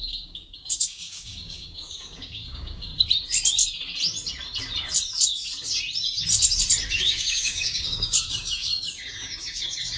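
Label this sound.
goldfinch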